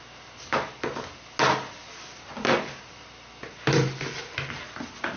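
Five or six sharp knocks and clatters on a tabletop, the loudest about one and a half seconds in: a kitchen knife and a plastic bowl being handled and set down while yeast dough is cut.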